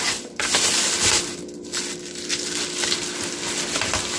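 Thin plastic grocery bag rustling and crinkling as it is handled, with a few sharper crackles.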